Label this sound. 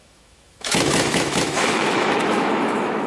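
grenade launcher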